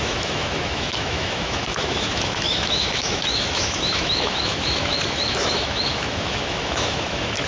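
A dog eating chopped bell pepper and pumpkin from a paper plate: scattered sharp clicks of chewing, licking and nosing the plate. Through the middle, a bird gives a run of a dozen or so short high notes, about four a second, over a steady outdoor hiss.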